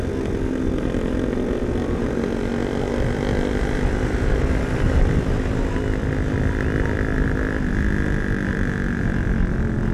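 Motorcycle engine running steadily at cruising speed, heard onboard over a rush of wind. The engine note steps down slightly about seven and a half seconds in.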